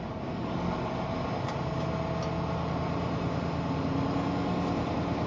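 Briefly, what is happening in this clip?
Semi-truck diesel engine running steadily, heard from inside the cab while the truck moves at low speed.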